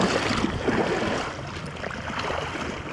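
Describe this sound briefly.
River water splashing and rushing close by as a small half-pounder steelhead is played in on a float rod.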